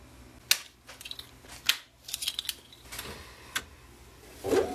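Metal eyeglass frame clicking and rattling as it is clamped into the frame holder of a Mr Blue 2.0 lens edger: a few sharp clicks. Near the end the machine's motor starts with a steady whirring tone.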